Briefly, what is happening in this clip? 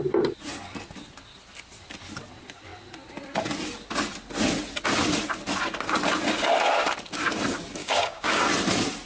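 Dried cassava slices being scooped and stirred by hand in a basket and plastic bowl: irregular dry rustling and clattering of the brittle chips.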